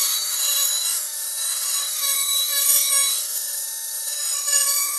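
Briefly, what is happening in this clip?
Dremel 4000 rotary tool running with a steady high-pitched whine, its grinding bit sharpening a steel cutting blade in short repeated passes that add a rasping grind over the whine.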